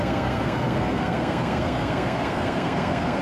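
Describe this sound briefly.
Steady rushing noise of wind and ocean surf on a beach.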